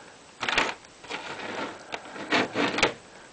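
Plastic CD jewel cases being handled, giving a series of irregular clicks and clatters.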